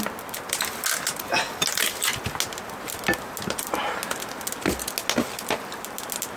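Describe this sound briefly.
Axe blows on wood: an irregular series of sharp knocks, some in quick clusters.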